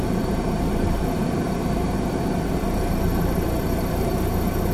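A car's engine idling, heard from inside the cabin: a steady low rumble with no change in pitch.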